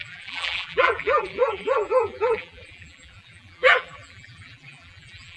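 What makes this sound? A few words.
dog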